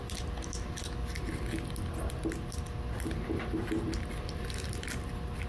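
Dry-erase marker writing on a whiteboard: faint, scratchy strokes and small taps in quick, irregular succession, over a faint steady hum.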